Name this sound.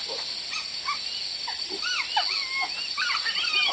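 animal calls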